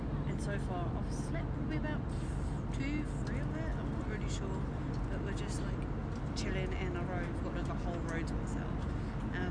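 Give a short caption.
Jet airliner cabin noise: a steady low drone of engines and airflow, with a woman's voice talking quietly over it.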